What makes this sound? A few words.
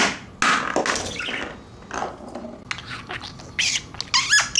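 budgie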